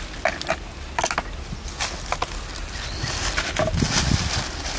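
Plastic sauce container being handled and squeezed: a string of sharp clicks and crinkles over the first two and a half seconds, then softer rustling with a few dull knocks.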